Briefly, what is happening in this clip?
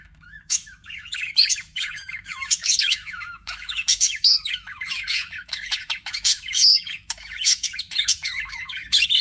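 Budgerigars chattering, with fast, overlapping chirps and warbles.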